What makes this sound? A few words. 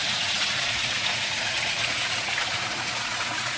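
waterfall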